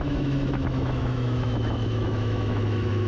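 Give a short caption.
Triumph Street Triple 765 RS's inline three-cylinder engine pulling a ridden motorcycle, its revs climbing and falling in long, slow sweeps.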